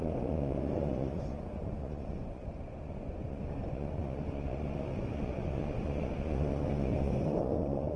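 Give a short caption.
Wind rushing over the microphone of a camera carried in flight on a tandem paraglider: a loud, steady low roar of buffeting airflow.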